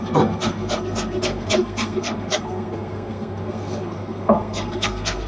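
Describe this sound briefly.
Knife chopping parsley on a cutting board.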